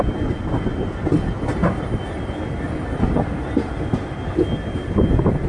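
Passenger train's wheels clattering over rail joints and points with irregular knocks, over a steady running rumble, as the train comes into a station. A faint, thin, high squeal runs through most of it and fades near the end.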